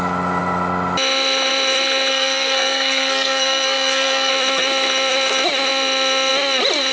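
A held, steady droning chord of several tones that starts abruptly, switches to a higher, thinner chord about a second in, and cuts off abruptly at the end.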